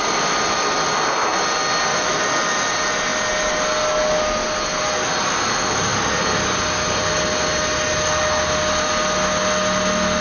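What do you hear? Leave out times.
Electric HVLP paint sprayer running: the turbine blower gives a constant whine over a steady rush of air and spray from the gun.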